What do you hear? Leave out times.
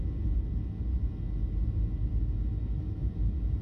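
Boeing 737 heard from inside the passenger cabin as it rolls along the runway: a loud, steady low rumble of engines and wheels, with faint steady whine tones above it.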